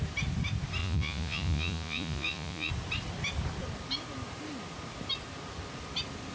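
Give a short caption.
A bird calling repeatedly with short, clipped notes.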